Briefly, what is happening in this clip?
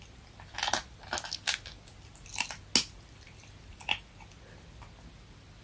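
Kitten crunching dry kibble.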